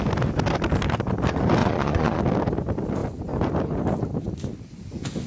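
Snowstorm wind blowing hard across the phone's microphone, a loud rushing buffet that swells and falls in gusts, easing briefly about four and a half seconds in.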